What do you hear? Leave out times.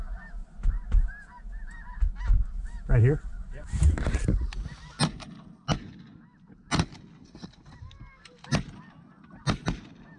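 Snow geese honking, many short high calls overlapping.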